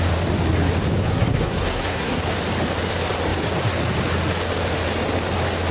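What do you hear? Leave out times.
Sea water rushing and splashing along the hull of a slowly moving boat, with wind on the microphone and a low steady hum underneath.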